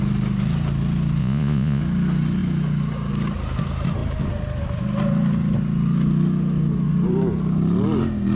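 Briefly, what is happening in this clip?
Polaris Sportsman 850 ATV's twin-cylinder engine running under load along a dirt trail.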